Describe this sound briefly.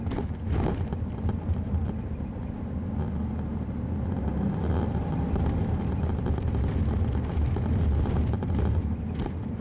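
2007 MCI D4500CL coach's Caterpillar C13 ACERT diesel engine running, heard from on board as a steady low rumble.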